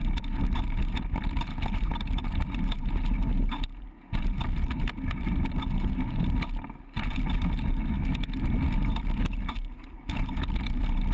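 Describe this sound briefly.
Loud, steady wind noise buffeting the action camera's microphone as a mountain bike descends a dirt trail at speed, mixed with the rumble of the ride.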